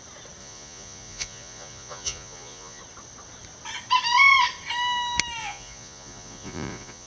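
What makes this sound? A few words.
rooster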